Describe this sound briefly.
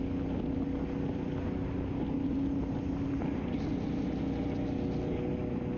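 Sport motorcycle with an aftermarket exhaust, riding.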